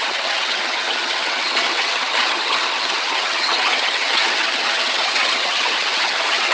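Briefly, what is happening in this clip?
Muddy storm runoff rushing steadily along a washed-out dirt track, with a few faint short clicks scattered through it.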